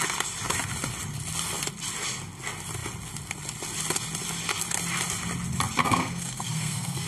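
Plastic mailer bag crinkling and crackling as it is cut open with scissors and pulled apart by hand, a continuous run of small crackles.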